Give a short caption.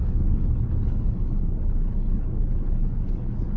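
Mercedes-Benz E350 driving.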